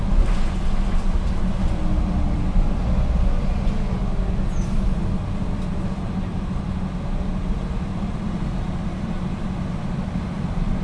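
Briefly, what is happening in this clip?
Ride noise inside a MAN NL243 CNG low-floor city bus under way: a steady low drone from the gas engine and running gear.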